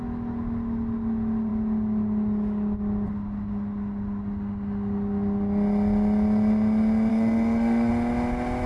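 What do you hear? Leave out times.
BMW E36 323i's 2.5-litre straight-six with stock exhaust, heard from inside the cabin, pulling up through the revs in several runs. The pitch drops at each gear change.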